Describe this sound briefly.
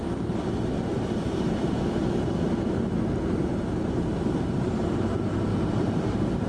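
Steady engine hum and road noise heard from inside a vehicle driving along a snow-covered road.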